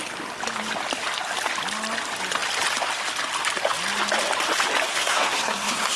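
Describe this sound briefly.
A beagle splashing as it wades and trots through shallow floodwater, many quick splashes that grow louder as it comes closer.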